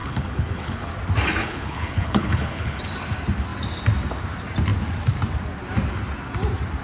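Basketball bouncing on a hardwood court, with players' footsteps, in a large indoor gym: irregular low thuds, several a second.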